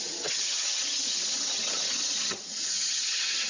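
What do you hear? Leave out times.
CNC plasma cutter's torch arc hissing steadily as it cuts 2 mm sheet, with about seven brief breaks where the arc stops and the torch moves to start the next hole or contour.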